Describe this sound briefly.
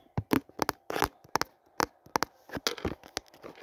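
ASMR handling sounds made close to the microphone: fingers tapping, clicking and scratching on a plastic container, as many quick separate taps.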